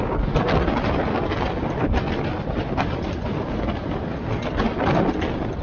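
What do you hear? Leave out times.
A military-style Jeep driving along a forest road: the engine running steadily under way, with constant irregular rattling and knocking from the open body over the rough surface.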